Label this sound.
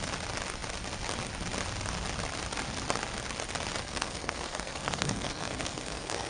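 rain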